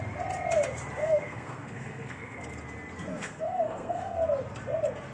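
A dove cooing in the background: two phrases of three arching coos, the second phrase starting about three and a half seconds in. Faint clicks of copier parts being handled sound alongside.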